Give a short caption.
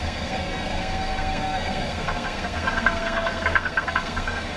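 John Deere 750K crawler dozer's diesel engine running while the blade pushes dirt, its pitch rising and falling a little, over a steady low rumble.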